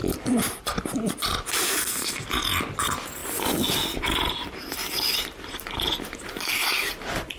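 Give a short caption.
French bulldog vocalizing and chewing at a spiky rubber ball toy, in an irregular run of short noisy bursts and clicks.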